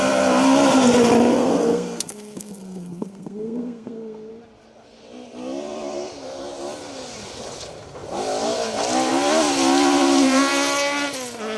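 Mk2 Ford Escort rally cars driven hard on loose gravel, engines revving up and down through a corner with gravel spraying. One car is loud at the start, a quieter engine note carries the middle, and a second car passes close about nine seconds in, its engine climbing to a high rev before backing off.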